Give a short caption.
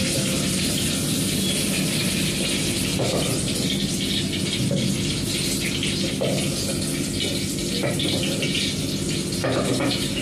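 Green chillies sizzling in hot oil in a clay pan, a steady hiss, with a few light knocks and scrapes of a spatula stirring them.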